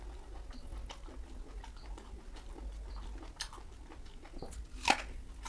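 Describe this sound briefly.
Raw apple being bitten and chewed close to the microphone.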